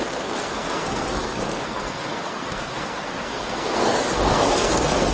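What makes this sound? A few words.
thunderstorm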